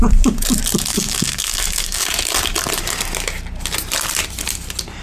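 Foil wrapper of a basketball card pack being torn open and crinkled in the hands: a dense run of crackling that is loudest in the middle and stops shortly before the end.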